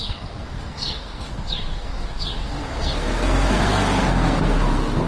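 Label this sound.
vehicle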